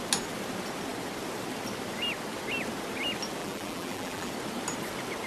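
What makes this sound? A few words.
stream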